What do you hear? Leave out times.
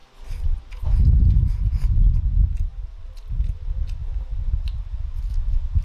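Close-miked chewing and mouth sounds as mouthfuls of rice and braised pork belly are eaten, in a steady rhythm with small sharp clicks throughout.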